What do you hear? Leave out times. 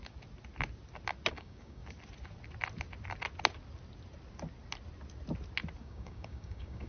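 Gray squirrel gnawing dried corn kernels: faint, irregular crunches and clicks, some sharper than others.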